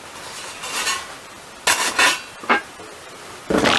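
Cookware clinking and knocking as the square Copper Chef pan is handled and set down: a few separate sharp knocks, then a quick cluster of knocks near the end. A faint rustle comes about a second in.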